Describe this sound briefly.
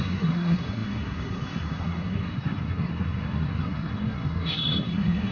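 A steady low rumble.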